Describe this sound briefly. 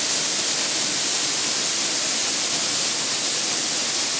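Waterfall rushing: a steady, even roar of falling water.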